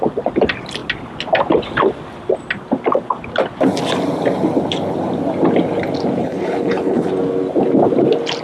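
Small waves slapping and splashing irregularly against a boat hull. A steady low hum joins them about three and a half seconds in and fades near the end.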